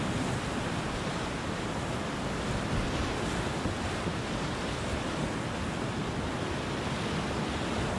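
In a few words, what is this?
river rapids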